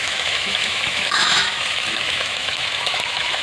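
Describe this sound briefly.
Fish steaks sizzling in hot oil in a stainless steel pot, with a metal ladle scraping and knocking against the pot now and then as the pieces are stirred and turned.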